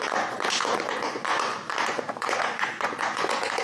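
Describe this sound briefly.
Round silicone push-pop bubble fidget toys being popped rapidly by several fingers at once: a dense, overlapping run of quick pops and clicks.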